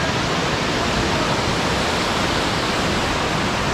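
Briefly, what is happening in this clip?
Kookal waterfall rushing steadily close at hand: an even roar of falling water.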